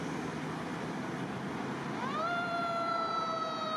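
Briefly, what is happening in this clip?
Fire engine siren wailing, each cycle winding up quickly and sliding down slowly.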